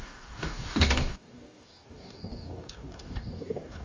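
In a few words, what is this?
pigeon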